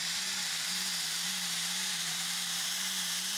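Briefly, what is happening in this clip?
International 1466 hot farm pulling tractor's turbocharged diesel running flat out under load as it drags the sled, with a high turbo whine over the engine note.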